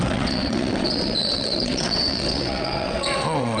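Basketball dribbled and bouncing on a hardwood gym floor, with sneakers squeaking and people talking in a large echoing gym. A voice rises and falls near the end.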